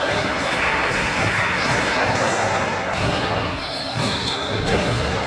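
Basketball game on a hardwood gym floor: the ball bouncing and sneakers squeaking, with players' voices in the background, all echoing in the hall.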